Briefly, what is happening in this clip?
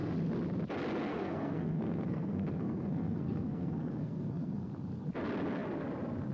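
Thunderstorm.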